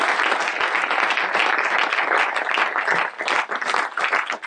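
Audience applauding: many hands clapping in a dense, even patter that cuts off abruptly near the end.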